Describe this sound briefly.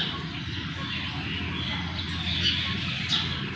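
Birds calling a few times in short, harsh calls, over a steady low hum.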